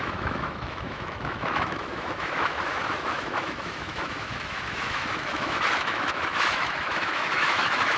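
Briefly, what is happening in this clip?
Wind rushing and buffeting the microphone of a moving motorbike, with the bike's road and engine noise underneath.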